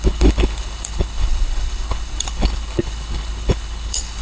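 A few small metallic clicks of a steel pick against a piston ring seal and the turbine shaft of a Holset HX35 turbo, as the ring is spread at its gap and worked out of its groove; the sharpest click comes near the end.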